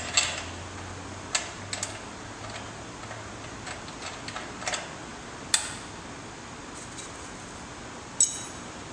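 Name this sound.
ratchet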